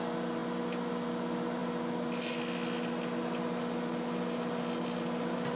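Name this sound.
microwave oven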